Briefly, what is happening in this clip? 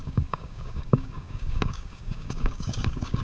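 Electric mountain bike rolling over a rocky gravel trail: a low rumble from the tyres on loose stones, with irregular knocks and rattles as the bike jolts over rocks.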